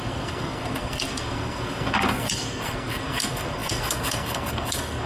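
Ratchet wrench clicking in short, irregular strokes while loosening the 8 mm nut on the negative battery cable terminal.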